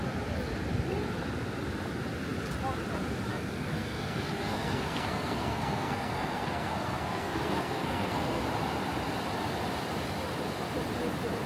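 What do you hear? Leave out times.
Surf from a rough sea breaking on a rocky shore.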